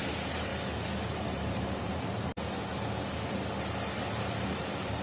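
Kitchen chimney (range hood) fan running: a steady hum with an airy rush, broken by a brief dropout about two and a half seconds in.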